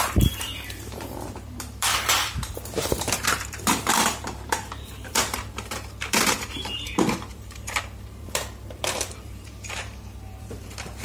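Irregular clicks, knocks and brief rustles of hands handling things around a cassette deck, over a low steady hum.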